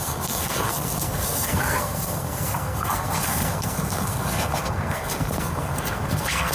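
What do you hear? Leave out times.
A husky and a wolfdog at play, with scattered brief dog vocal sounds over a quiet background.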